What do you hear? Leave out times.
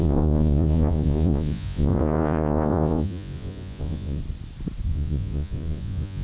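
Wind buffeting the microphone in gusts, with tree leaves rustling.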